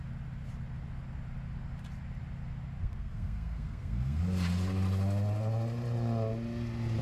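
Car engine idling, then revving up about two and a half seconds in and running hard under acceleration, its pitch rising and then holding high.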